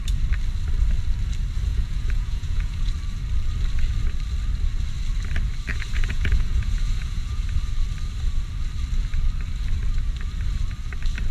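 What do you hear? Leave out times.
E-mountain bike ridden along a rough singletrail: a steady low rumble of tyres and wind on the microphone, with scattered clicks and rattles from the bike over the ground.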